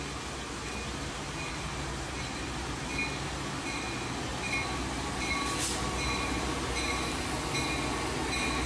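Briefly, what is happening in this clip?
Metra commuter train's diesel locomotives approaching and passing close.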